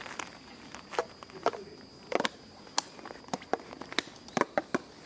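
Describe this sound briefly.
Footsteps on stone paving slabs.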